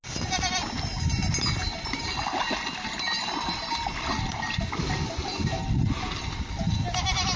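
A flock of sheep and goats: faint bleating near the start and again near the end, with neck bells clinking now and then.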